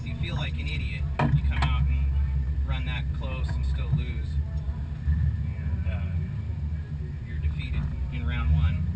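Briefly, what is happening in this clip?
Drag car's engine idling steadily, heard from inside the cabin.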